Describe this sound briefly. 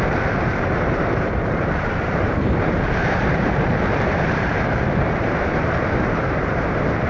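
Steady rush of airflow buffeting the onboard camera's microphone on an Easy Glider Pro RC glider in flight.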